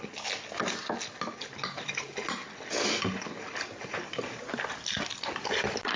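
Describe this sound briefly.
Chopsticks and spoons clicking and scraping against ceramic bowls and dishes during a home meal, with chewing and eating noises. Soft, brief bits of voice come and go among the clinks.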